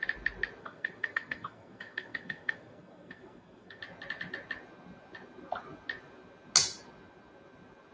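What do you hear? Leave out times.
Smartphone keyboard clicks as a text message is typed: several quick runs of short, faint ticks.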